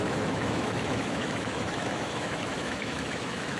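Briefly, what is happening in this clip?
Fountain water splashing down in a steady, even hiss.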